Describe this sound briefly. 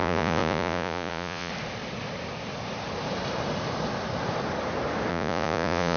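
Ocean surf breaking and washing up on a sandy beach, swelling and fading in waves.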